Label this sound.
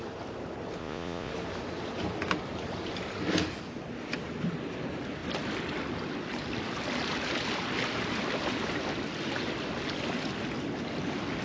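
lake waves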